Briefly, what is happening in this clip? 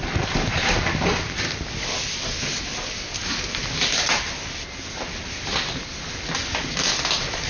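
Irregular scuffs, scrapes and light knocks of a ferret scrabbling and tussling with a shoe on a wooden floor.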